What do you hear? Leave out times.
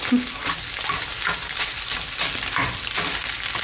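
A slotted spatula scraping and tapping against a small nonstick frying pan as scrambled eggs are chopped and turned, with sharp irregular clicks over a steady sizzle.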